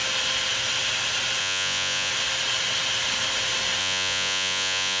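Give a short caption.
Abrasive paper hissing steadily against a small brass-and-steel part spinning in a lathe, over the lathe's steady running tone.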